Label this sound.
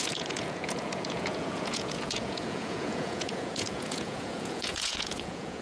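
pebbles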